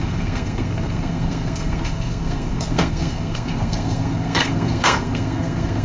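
Spoon and fork clinking and scraping on dinner plates a handful of times, the loudest clink a little past halfway and a quick cluster near the end, over a steady low machine hum.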